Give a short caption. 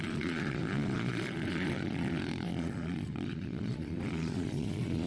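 Racing ATV (quad) engines revving hard and passing by, their pitch climbing and falling again and again as the riders accelerate and back off, with at least two quads running at once.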